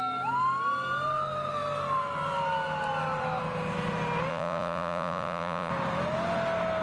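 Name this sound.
fire engine siren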